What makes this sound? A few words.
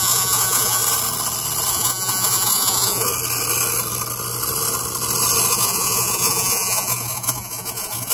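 wind-up toy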